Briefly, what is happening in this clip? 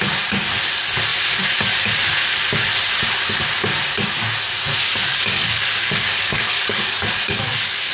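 Beef and mushrooms with garlic sizzling in a frying pan.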